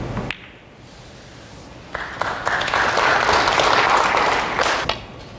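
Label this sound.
applause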